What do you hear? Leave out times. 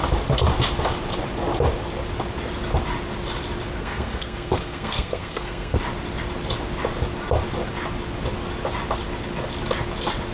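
Small hobby trim iron sliding and rubbing over laminating film on a foam plane wing, with scattered sharp clicks and taps. A faint steady hum runs underneath.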